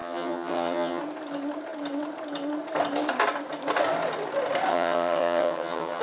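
Bernina sewing machine stitching fabric pieces: the motor hum drops and rises in pitch as the sewing speed changes, with a run of fine needle ticks.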